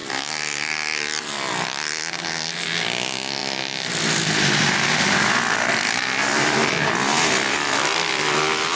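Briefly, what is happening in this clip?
Racing ATV (quad) engines revving up and down on a dirt track, the pitch rising and falling continually as riders work the throttle through the jumps and turns.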